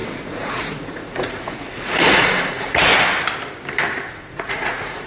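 An interior door being handled: two loud knocks about a second apart, then a few lighter clicks.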